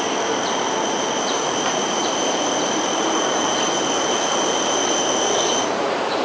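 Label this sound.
insect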